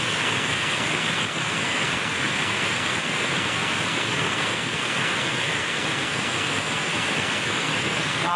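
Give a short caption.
A fast river rushing beside the field: a loud, steady roar of flowing water that is heavy enough to drown out speech.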